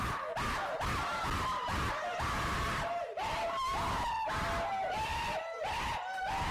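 Loud, shrill cries one after another with barely a break, each swooping up and down in pitch.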